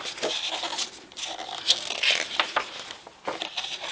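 Paper pages of a hardcover picture book being turned by hand: a string of soft rustles and flicks as the pages are lifted and laid down.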